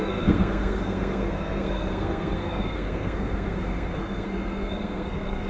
Warsaw, Okecie airport - new areas of the airport
(binaural) exploring new areas of the Okecie airport that I haven't seen yet. long corridors with escalators, train platform with an idling train, exit towards bus station, elevator, empty waiting rooms, observation deck. (sony d50 + luhd PM-01 bin's)
Warszawa, Poland, 5 November 2015, 09:37